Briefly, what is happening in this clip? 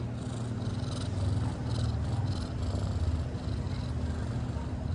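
A tabby-and-white domestic cat purring close up.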